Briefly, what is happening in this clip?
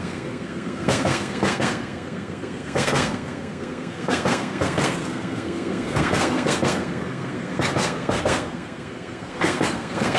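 A long train rolling past.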